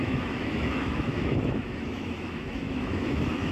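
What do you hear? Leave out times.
Intermodal freight train's pocket wagons, loaded with semi-trailers, rolling past at speed: a steady rumble and clatter of steel wheels on rail.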